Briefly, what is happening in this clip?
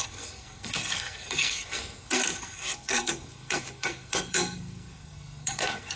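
A metal ladle stirring milk and diced aloe vera in a pot, knocking and scraping against the pot in irregular strokes.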